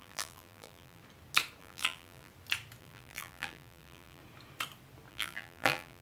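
Close-miked mouth sounds of someone chewing food: an irregular series of short, sharp, wet clicks and smacks, about fifteen in all.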